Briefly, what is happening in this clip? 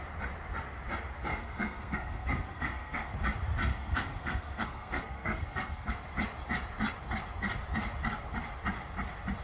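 Fairburn 2-6-4 tank steam locomotive working towards the listener, its exhaust beating in an even rhythm over a constant hiss of steam.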